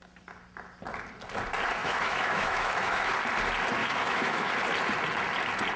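Audience applauding: a few scattered claps that build into full, steady applause about half a second in.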